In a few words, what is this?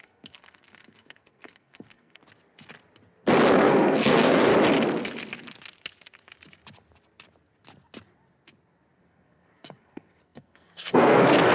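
shotgun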